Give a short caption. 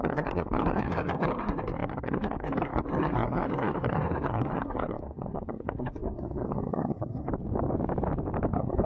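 Wind blowing across the microphone in uneven gusts.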